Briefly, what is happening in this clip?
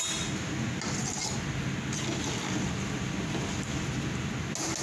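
A metal spoon clinking and scraping against a large stainless steel pot as the kabsa broth is stirred.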